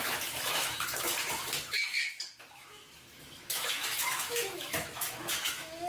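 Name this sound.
bath water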